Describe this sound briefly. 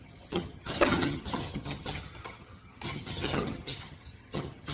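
Vertical automatic cartoning machine running.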